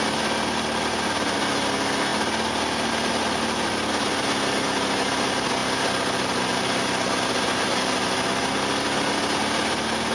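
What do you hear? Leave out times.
Ultralight aircraft's engine and propeller running in flight, heard from the cockpit over a steady rush of wind. The engine note shifts up and down as power is adjusted on the landing approach.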